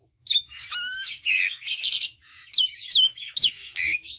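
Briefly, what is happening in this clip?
Asian pied starling (jalak suren) singing in bursts of quick chirps, whistles and harsh squawky notes.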